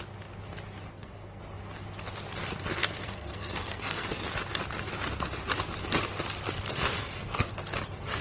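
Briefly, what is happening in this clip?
A white plastic mailer bag being cut and torn open by hand.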